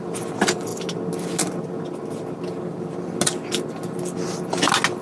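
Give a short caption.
Small hobby tools, glue bottles and plastic kit parts being picked up and set down on a cutting mat as a modelling bench is cleared: scattered clicks, taps and light clatter at irregular intervals.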